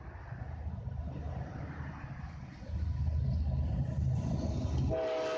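Diesel freight locomotives approach with a low engine rumble that grows louder about three seconds in. About five seconds in, the lead locomotive's air horn begins a long, steady blast.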